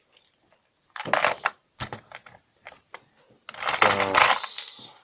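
Irregular clicking and clattering of hard plastic and metal, with a denser spell of rattling near the end: wobbler lures with treble hooks being handled while the next lure is taken from a tackle box.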